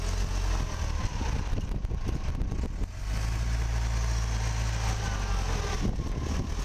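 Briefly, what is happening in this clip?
Volvo 4200 wheel loader's diesel engine running and being revved as the machine drives and works its raised bucket, the engine pitch rising and falling several times.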